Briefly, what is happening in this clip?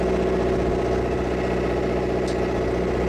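Motorboat engine running steadily, heard from aboard the boat.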